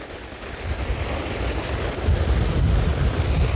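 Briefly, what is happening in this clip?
Sea waves breaking and washing up a sand beach.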